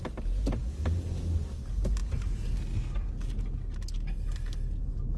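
Low, steady rumble of a car running, heard from inside the cabin, with several sharp clicks and knocks in the first two seconds as the phone is handled and set in place.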